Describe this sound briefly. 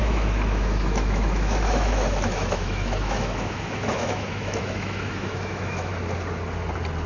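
Heavy diesel earthmoving machinery working.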